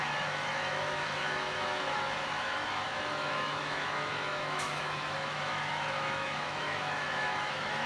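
RB-1300 vacuum emulsifier mixer running: a steady electric-motor hum with a whine held at one pitch. A brief sharp tick about four and a half seconds in.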